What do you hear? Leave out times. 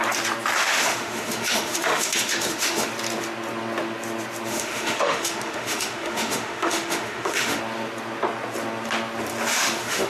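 Scattered crackles, rustles and sharp clicks of a large vinyl decal sheet being handled and pressed onto a car's steel door, over a steady low hum.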